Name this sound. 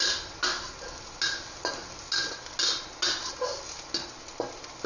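frying garlic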